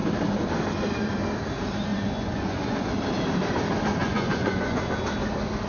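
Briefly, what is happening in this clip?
A double-stack container train's well cars rolling past: a steady rumble and clatter of steel wheels on the rails.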